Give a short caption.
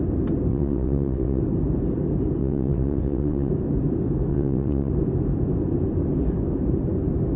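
Steady cabin noise of an Airbus A321neo airliner in flight: engine and airflow noise, mostly low in pitch and unchanging.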